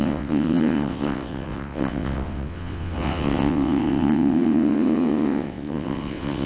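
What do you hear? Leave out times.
Motocross dirt bike engine revving up and down over and over as the bike is ridden around the track, each rise in pitch breaking off at a gear change or a throttle chop.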